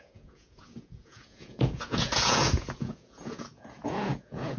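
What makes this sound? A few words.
handling noise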